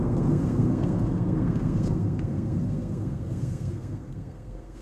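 Steady low road and engine rumble of a moving car heard from inside the closed cabin, dying down over the last couple of seconds, with a few faint clicks near the end.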